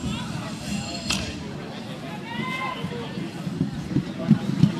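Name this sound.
crowd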